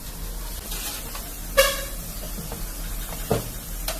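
A vehicle horn gives one short toot about two seconds in, and a light knock follows about a second and a half later. A steady low hum runs underneath.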